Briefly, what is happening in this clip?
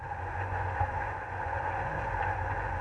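Off-road 4x4's engine running as it drives a rough, wet forest track, picked up by a camera on the bonnet, with occasional sharp knocks from the rough ground.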